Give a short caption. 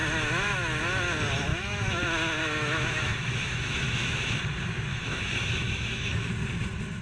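125cc two-stroke motocross bike engine at racing speed, heard close up with wind rushing over the microphone.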